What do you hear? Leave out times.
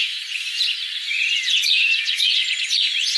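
A chorus of small songbirds chirping and twittering continuously, many quick high-pitched chirps and trills overlapping.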